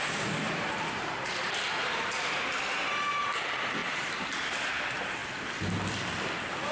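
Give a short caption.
Steady noisy ice-rink ambience during a youth hockey game: skates and sticks on the ice with scattered distant shouts.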